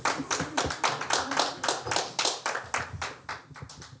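Audience clapping, thinning out and dying away near the end.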